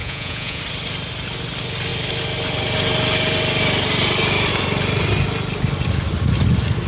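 A motor engine passing by, growing louder to a peak about three and a half seconds in and then fading away.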